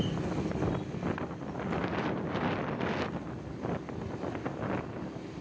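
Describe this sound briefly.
Motorcycle engine running on the move, with the noise of surrounding street traffic.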